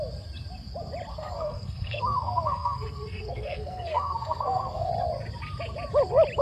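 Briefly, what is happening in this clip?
Spotted doves cooing, short low phrases repeated over and over.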